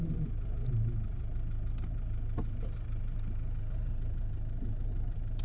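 Car engine running, heard from inside the cabin as a steady low hum, with a few faint clicks.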